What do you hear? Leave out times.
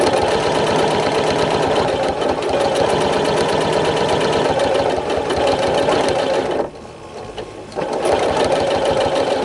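Janome Continental M8 sewing machine stitching fast in free-motion quilting under its Accurate Stitch Regulator, which sets the stitch speed by how fast the fabric is moved.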